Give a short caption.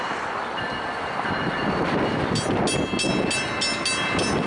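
Norfolk Southern diesel freight train approaching and passing, its air horn sounding three blasts: a long one, a short one, and a last one still going as the locomotives pass. Through most of it a bell rings steadily over the engine and wheel noise.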